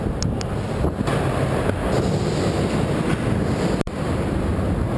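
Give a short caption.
Skateboard wheels rolling on a skatepark ramp, picked up close to the board, with wind buffeting the microphone: a steady, loud rolling noise.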